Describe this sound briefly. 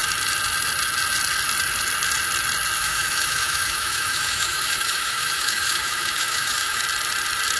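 Small gas soldering torch burning with a steady hiss while silver solder is heated on a silver ring.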